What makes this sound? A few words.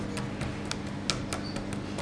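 plastic wrapper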